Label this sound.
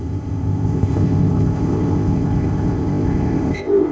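locomotive horn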